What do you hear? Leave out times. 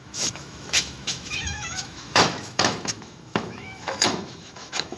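Kittens meowing repeatedly for food, in short high calls mixed with sharp clicks and knocks.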